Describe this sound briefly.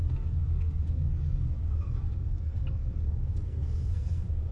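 Car engine and road noise heard from inside the cabin while driving slowly.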